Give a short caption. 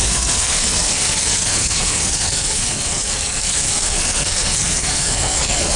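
A steady rushing hiss, brightest in the high range.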